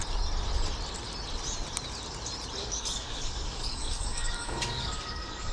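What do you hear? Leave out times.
Outdoor background rumble that swells and fades.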